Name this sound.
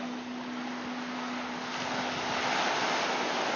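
jet ski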